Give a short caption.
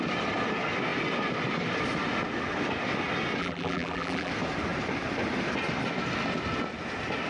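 Electric multiple-unit passenger trains running over station pointwork, their wheels clacking over the rail joints.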